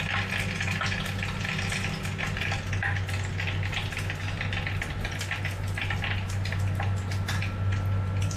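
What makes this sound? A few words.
frying food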